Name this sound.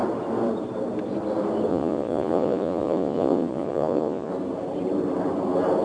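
voice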